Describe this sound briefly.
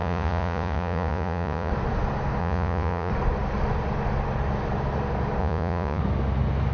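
Shantui crawler bulldozer's diesel engine running steadily while it pushes soil with its blade.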